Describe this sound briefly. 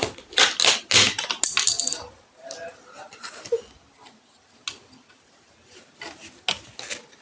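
Colour pencils and markers clattering against the plastic trays of an art case as a small child rummages through it.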